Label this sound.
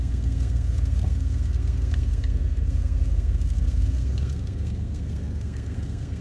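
truck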